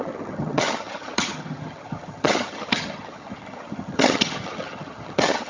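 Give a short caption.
Cosmic Fireworks Flaming Phoenix, a 133-shot single-ignition firework cake, firing shot after shot.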